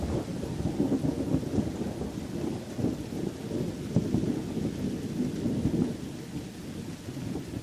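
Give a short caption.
Steady rain falling.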